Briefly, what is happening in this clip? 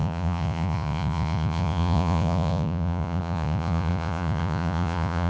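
Procharger-supercharged 440 big-block V8 of a 1972 Plymouth 'Cuda running loud and steady.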